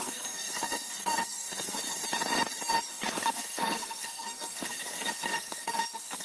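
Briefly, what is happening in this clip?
Fiber laser marking machine cutting thin brass sheet: a dense, irregular crackling from the metal being burned through, with a steady high-pitched whine and a tone that pulses on and off over it.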